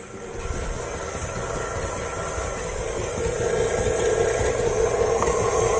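KitchenAid Artisan stand mixer motor running steadily, growing louder about three and a half seconds in.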